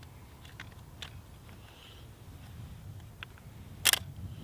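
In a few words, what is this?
rifle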